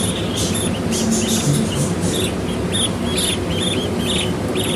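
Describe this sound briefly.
Budgies chirping.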